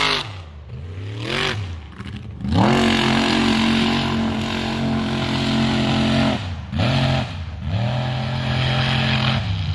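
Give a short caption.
Supercharged mega truck engine revving hard through a mud bog, its pitch climbing and falling again and again.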